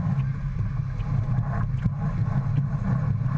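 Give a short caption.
Wind buffeting a deck-mounted camera's microphone aboard a yacht under sail, a steady low rumble with the rush of water alongside. Crew voices come through faintly now and then, and there are occasional sharp clicks.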